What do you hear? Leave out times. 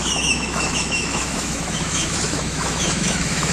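Motor vehicle engines running as vehicles drive through floodwater, with water splashing and sloshing around the wheels.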